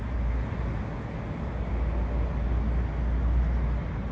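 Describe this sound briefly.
Jet airliner on final approach passing low overhead.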